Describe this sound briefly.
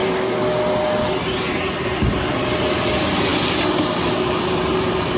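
Bissell MultiClean upright vacuum cleaner running steadily over carpet, its motor giving a steady whine.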